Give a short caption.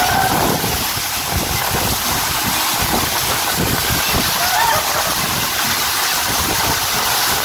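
Water running and splashing down the bowl of a funnel waterslide, a steady hiss.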